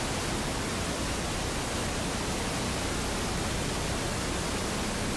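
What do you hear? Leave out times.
Loud, steady static hiss, even across the whole range from low to very high, with no other sound standing out of it.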